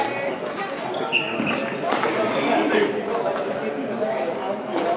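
Badminton play on a wooden sports-hall court: sharp racket hits on the shuttlecock and thuds of footwork, with brief shoe squeaks on the floor, the loudest hit just under one and a half seconds in. Players' voices carry in the background, echoing in the large hall.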